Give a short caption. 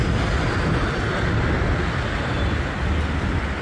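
Road traffic passing close by: cars going past in a steady stream.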